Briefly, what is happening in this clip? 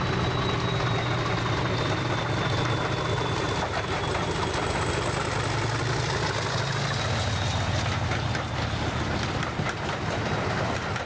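BR Class 40 diesel locomotive with its English Electric 16-cylinder engine hauling coaches past, growing louder as it approaches, the engine's low hum topped by the class's high turbocharger whistle. The coaches' wheels click over the rail joints in the later part.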